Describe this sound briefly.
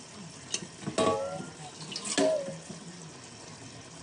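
A jar of pasta sauce held upside down and shaken over a pot, with four sharp knocks as it is struck to get the last of the sauce out.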